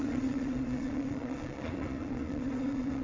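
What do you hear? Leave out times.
Sotetsu 8000 series electric train running, with its Hitachi IGBT-VVVF traction motors whining.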